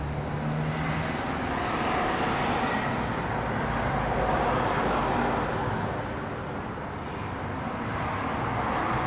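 Road traffic: two vehicles passing, each a rush of tyre and engine noise that swells and fades. The first peaks about halfway through and the second a few seconds later.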